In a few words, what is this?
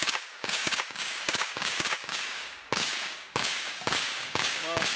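rifle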